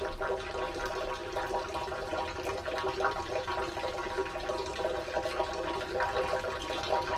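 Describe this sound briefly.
Water pouring steadily from spouts into stone fountain basins, a continuous splashing with small drips and a steady ringing undertone.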